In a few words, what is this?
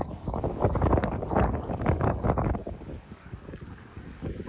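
wind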